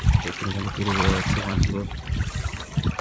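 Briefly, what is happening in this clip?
Water splashing and trickling as pangasius catfish churn the surface of a biofloc tank while feeding, with many short low splashes.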